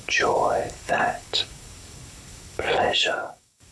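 A man whispering two short phrases, the second after a pause of about a second; the sound then cuts off to dead silence shortly before the end.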